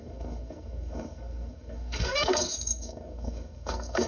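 A kitten batting small plastic cat toy balls about in a litter tray: faint scattered clicks and one short rattle a little past two seconds in, over a steady low hum.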